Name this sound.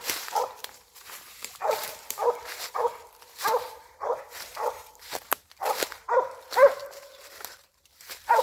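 dog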